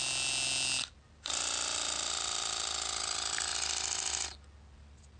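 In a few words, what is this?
oral irrigator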